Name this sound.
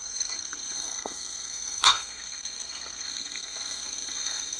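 mouse click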